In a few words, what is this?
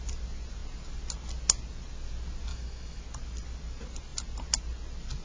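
calculator keys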